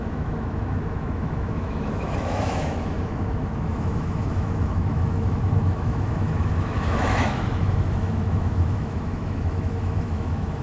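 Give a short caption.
Steady low rumble of road and engine noise inside a moving car, with three brief whooshes.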